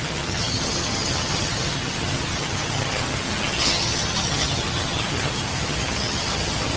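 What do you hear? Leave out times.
Light, gentle rain pattering steadily on woodland trees. Small birds chirp and give short high trills on and off over it, several times.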